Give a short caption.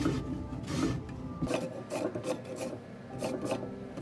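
A lemon being zested on a fine rasp grater held across a saucepan.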